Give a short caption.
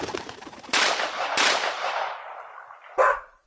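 Pigeons' wings clattering in a quick flurry as they take off.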